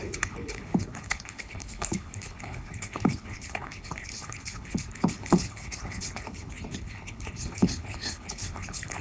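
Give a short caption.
Bengal cat chewing the last scraps of food and licking a plate clean.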